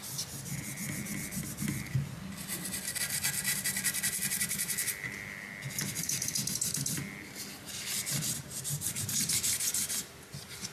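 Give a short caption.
Toothbrush bristles scrubbing old thermal paste off a graphics card's GPU die and circuit board.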